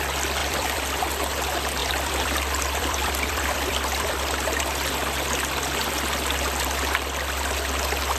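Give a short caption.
Small snowmelt stream flowing over rocks between shelves of ice, a steady rushing burble with a constant low rumble underneath.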